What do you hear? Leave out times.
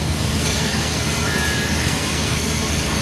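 TIG welding arc on a 4-inch carbon steel pipe, a steady hiss over a low, even hum from the welding setup.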